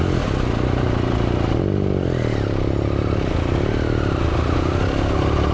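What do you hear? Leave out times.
KTM 890's parallel-twin engine heard from the rider's seat, revving up and down at low speed while filtering through stop-and-go traffic.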